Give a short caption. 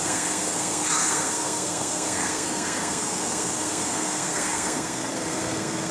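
Wagon tippler turning a loaded rail coal wagon over, its drive machinery running with a steady hum and hiss.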